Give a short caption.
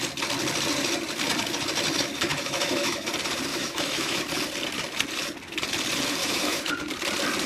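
Wood lathe turning a rough areca palm root while a gouge roughs it down.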